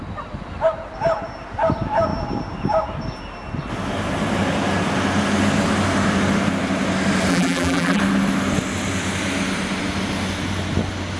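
A dog barks about six times in quick succession. Then, about three and a half seconds in, a heavy vehicle's engine comes in abruptly as a steady low hum with a hiss; it swells and then slowly fades.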